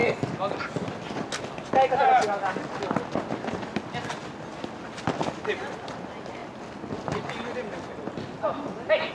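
Futsal match play: the ball being kicked with several sharp, separate thuds, players' feet on artificial turf, and players' short shouts near the start, around one and a half seconds in (the loudest part) and near the end.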